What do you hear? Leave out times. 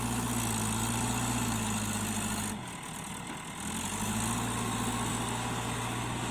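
JCB backhoe loader's diesel engine running steadily at working speed.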